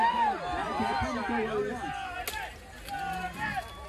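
Many spectators' voices calling out over one another, with a single sharp clash of steel about two and a half seconds in as the armoured fighters' greatswords strike.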